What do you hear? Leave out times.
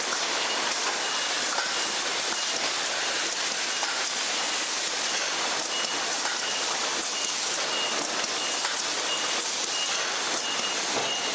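Steady factory noise of a beverage filling production line: a dense hiss with many small clicks and rattles.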